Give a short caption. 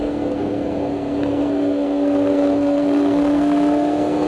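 Ford 289 Windsor V8 of a 1964 Mustang race car heard from inside the cabin at racing speed.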